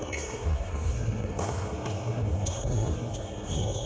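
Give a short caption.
Indoor court game in play: several short high-pitched squeaks of sneakers on the court floor and dull thuds of a ball bouncing.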